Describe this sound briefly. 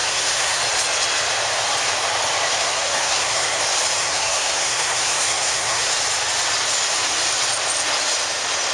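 Double-stack intermodal freight train rolling past: a steady noise of steel wheels on the rails, with a few faint clicks.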